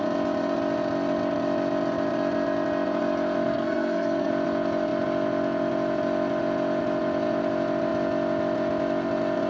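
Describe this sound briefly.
Air compressor for a paint spray gun running steadily: a constant mechanical drone with a strong mid-pitched hum.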